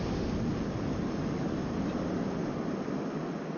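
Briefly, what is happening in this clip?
Surf washing up and receding on a sandy beach in slow swells, with wind on the microphone.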